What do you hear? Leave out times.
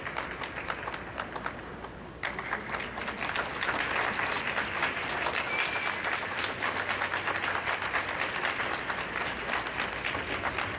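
Small audience applauding.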